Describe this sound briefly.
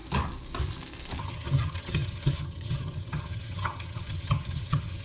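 Sliced red onion frying in a pan with a steady sizzle, under repeated knocks and scrapes of a utensil stirring it.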